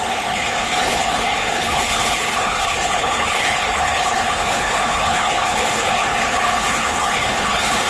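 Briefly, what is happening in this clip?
Steam locomotive letting off steam in a steady, unbroken hiss that holds an even level throughout.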